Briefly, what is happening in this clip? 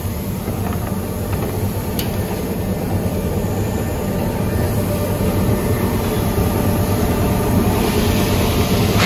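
Multi-spindle boring machine with air-driven clamps running with a steady hum, with two loud hissing bursts as it cycles through a drilling stroke on a cabinet panel.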